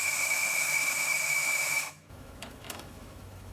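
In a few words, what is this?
coffee grinder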